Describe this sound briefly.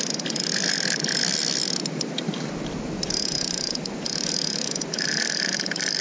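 Spinning reel's drag giving line in long buzzing runs, broken by short pauses, as a hooked fish pulls against it.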